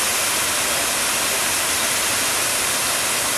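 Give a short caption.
Water rushing steadily over low, wide waterfall cascades, a constant even noise of falling and churning water.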